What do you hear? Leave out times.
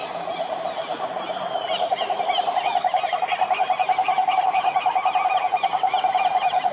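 Cane toads calling: long, steady trills of rapid pulses, low and purring, running almost without a break.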